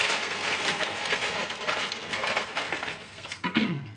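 Hand rummaging in a large paper bag of tortilla chips, a dense crinkling and crackling for about three seconds. A short voice sound falling in pitch follows near the end.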